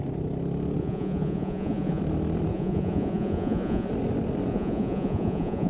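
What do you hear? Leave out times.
Dirt bike engine running on a rough trail, its pitch rising and falling with the throttle, over a constant rushing noise.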